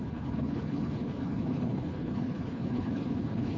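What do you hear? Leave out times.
Car interior noise while driving.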